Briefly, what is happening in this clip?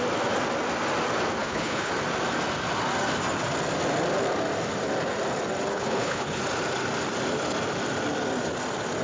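Ford Mustang GT's 5.0-litre V8 with a Borla ATAK exhaust running at low speed in traffic, a steady engine note.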